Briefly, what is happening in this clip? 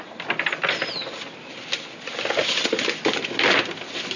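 Large sketchbook paper pages being turned and smoothed flat by hand: rustling and crackling in four bursts spread through, with a few faint bird chirps in the background.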